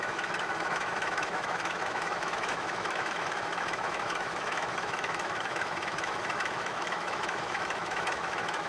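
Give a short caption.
UTB 650 tractor's four-cylinder diesel engine idling steadily.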